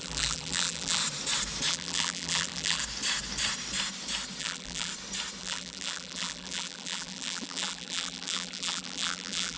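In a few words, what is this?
steam engine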